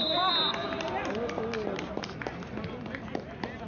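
A referee's whistle blast that stops about half a second in, then men shouting on the pitch with scattered sharp knocks.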